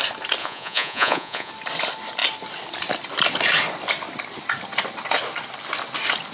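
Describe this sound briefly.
Pigs eating slop from a bowl: chewing and crunching, a continuous fast, irregular run of small clicks.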